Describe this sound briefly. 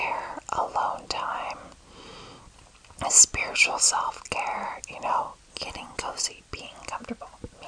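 A woman's close-up inaudible whispering, with frequent small clicks.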